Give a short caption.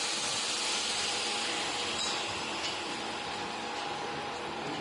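Power grinder grinding metal in a locomotive workshop.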